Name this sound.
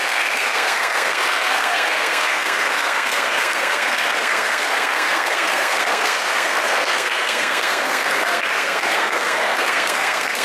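audience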